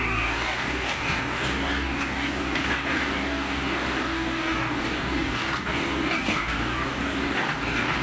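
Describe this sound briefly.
Cat 424 backhoe loader's diesel engine running steadily while the machine shoves through a pile of cut branches, the wood cracking and clattering in many short snaps.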